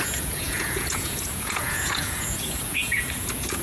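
Scattered light clicks and taps from hands working a caught fish and hook line over a plastic bucket. There is a short bird chirp about three seconds in, over a faint steady background.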